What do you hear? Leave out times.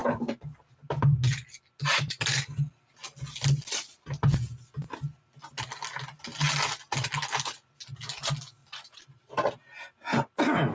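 Hands handling cardboard trading-card boxes and foil packs: irregular rustling, scraping and light knocks.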